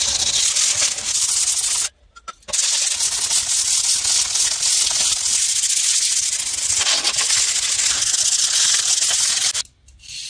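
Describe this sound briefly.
Sandpaper rubbed by hand back and forth along a steel handsaw blade, scouring off rust.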